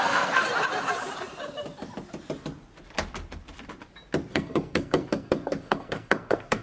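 Studio audience laughing, dying away over the first two seconds or so. About four seconds in, a quick rhythmic scratching starts, about five strokes a second, as a wall is worked by hand.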